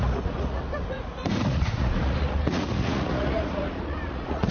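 Fireworks bursting in the sky: three loud bangs, the last near the end, over a continuous low rumble.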